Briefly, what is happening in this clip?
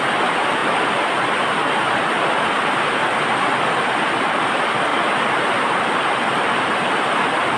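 A loud, steady rushing noise that never changes or breaks, with no distinct clicks or tones in it.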